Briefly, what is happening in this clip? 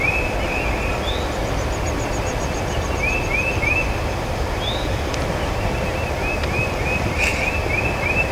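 Small songbirds singing in quick runs of three or four repeated chirps.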